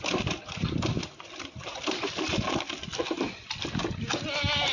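Live fish handled and flapping in a plastic basket on a scale: irregular slaps and knocks. A short wavering call is heard near the end.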